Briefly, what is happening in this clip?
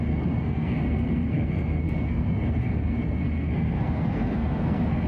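Hokuriku Shinkansen train running at high speed, heard inside the passenger car: a steady roar of wheels on rail and rushing air, with a thin, steady high whine over it.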